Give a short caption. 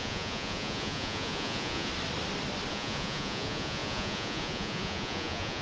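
The Pailón del Diablo waterfall, a steady, loud rush of falling water heard close up from the viewing platform.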